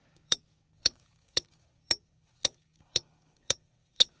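A hammer driving a fence grounding rod into the ground: steady metallic strikes about two a second, each with a short bright ring.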